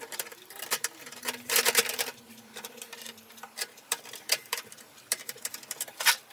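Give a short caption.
Irregular clicks, taps and rattles of PC case fans being screwed in with a screwdriver and fitted by hand into a metal computer case.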